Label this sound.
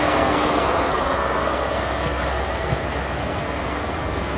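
diesel train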